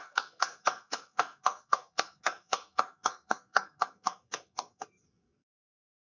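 Steady hand clapping over a video call, about four claps a second, stopping about five seconds in.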